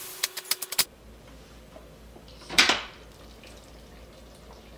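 Instant Pot pressure cooker being opened: a sharp clunk as the stainless lid is unlocked and lifted about three seconds in. Before it, a second-long hiss with a few quick clicks.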